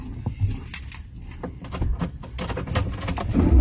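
A quick run of light clicks and jingles from small objects being handled in the truck's cab, with a low rumble coming up near the end.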